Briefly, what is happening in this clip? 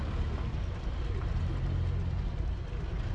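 A 1938 Fordson Model N tractor's 4.4-litre four-cylinder petrol/TVO engine running steadily.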